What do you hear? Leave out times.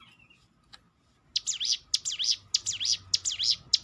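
Hill prinia (ciblek gunung) singing.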